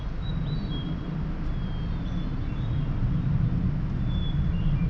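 Small backpacking canister gas stove burning with a steady low rush. Short high chirps of small birds come and go over it.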